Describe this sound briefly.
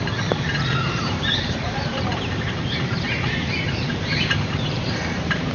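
A small flock of young hens and roosters, about four months old, clucking softly while pecking at scattered grain. A few sharp clicks come late on.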